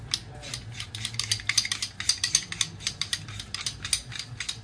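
Rapid light metallic clicking and rattling as the steel bottom sub is fitted and screwed by hand onto the body of an oilfield anti-blowup tool. The clicks come thickest in the middle.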